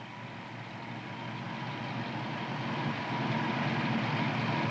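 1970 Ford Mustang Boss 302's V8 engine running steadily, with an even pulsing exhaust note.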